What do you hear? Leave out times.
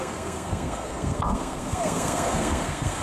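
Seaside ambience: waves washing in and wind buffeting the microphone.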